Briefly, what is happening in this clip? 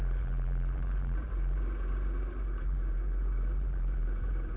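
Loud wind buffeting the microphone of a motorcycle-mounted camera at road speed, with a red shirt flapping hard in the airstream and the motorcycle running underneath.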